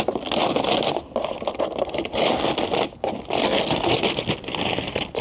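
Plastic film wrap on a fruit gift box crinkling and tearing as it is pulled open by hand, in an uneven run of crackly rustles.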